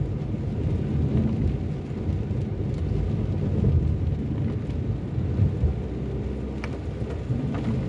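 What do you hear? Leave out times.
Inside a car on wet roads.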